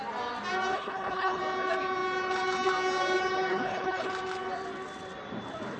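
Bugle call at a police guard-of-honour salute, one long note held for about five seconds.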